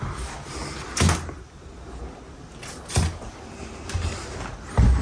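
Three short sharp thuds about two seconds apart, the last the loudest, over a low background hiss.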